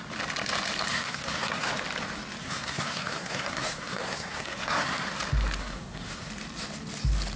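A camouflage plastic tarp being pulled and folded, crinkling and rustling with many small crackles, and dry leaf litter crunching underfoot. Two low thumps come about five and a half and seven and a half seconds in.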